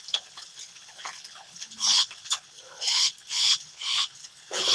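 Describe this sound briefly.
Wood fire crackling under a wok of water being heated, with scattered sharp pops and short hisses.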